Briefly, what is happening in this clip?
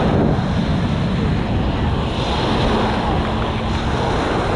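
Small ocean waves breaking and washing up the beach, a steady surf noise, with wind buffeting the microphone.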